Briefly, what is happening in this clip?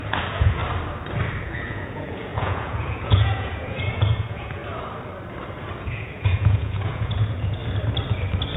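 Large-hall ambience during a stoppage of play: indistinct voices with scattered thuds and taps.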